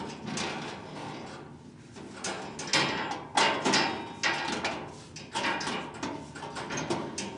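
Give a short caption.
Metal back spacer being worked into the index holes of a Dixie Narco vending machine's can column: irregular clanks, scrapes and rattles of metal against the sheet-metal column walls.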